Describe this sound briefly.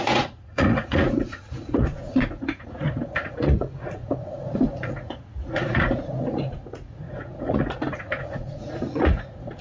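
Office chair with rollerblade-style polyurethane casters being handled and pushed across a wooden floor: irregular knocks and clacks from the plastic base and wheels, with a soft even rolling rumble between them.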